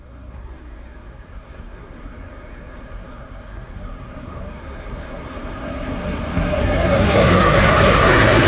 Soundscapes > Urban
Cargo Train 2
Cargo train loaded with brand new vehicles passing by and recorded at close range. Recorded on Zoom H4n Pro (stock mics)
ambient, cargo, freight, industrial, locomotive, metal, rail, railway, rumble, train, transportation